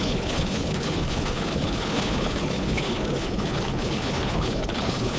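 Rain beating on a car's windshield and body in strong storm wind near a tornado, heard from inside the car as a steady loud rush.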